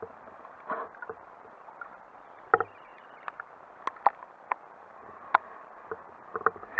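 Underwater sound picked up by a camera on a landing net held in the water: a muffled hiss with scattered sharp clicks and knocks as the net and camera housing are moved, and a louder rush of water near the end.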